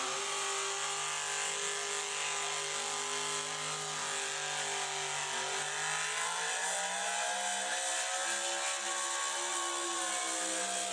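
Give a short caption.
A competition pulling vehicle's engine running hard under load through a pull.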